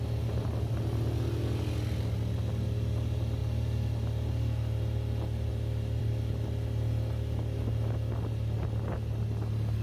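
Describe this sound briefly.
Motorcycle engine of a Philippine motorcycle-and-sidecar tricycle, running steadily under way as a constant low drone.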